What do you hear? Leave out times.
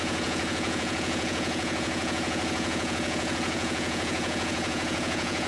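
Sawmill saw machinery running steadily with a loud, even drone and hum, as a squared timber is fed through it.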